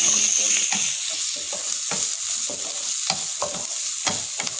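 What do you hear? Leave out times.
Onion, ginger, garlic and dried chillies sizzling in hot oil in a non-stick wok while a wooden spatula stirs and scrapes them, with frequent short knocks of the spatula against the pan.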